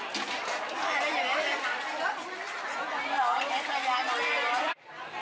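Several people talking over one another, the mixed chatter of a busy street market. About four and a half seconds in, the sound cuts off abruptly and then comes back.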